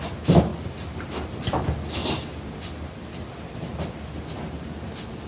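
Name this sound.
painting tool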